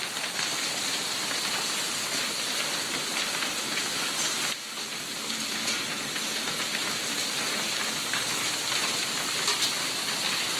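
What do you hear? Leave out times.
Marble-sized hail falling with heavy rain onto a gravel yard: a dense, steady patter made of countless sharp little ticks.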